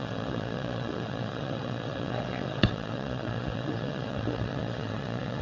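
Steady low fan hum of a room's ventilation and equipment, with a single sharp click about three seconds in.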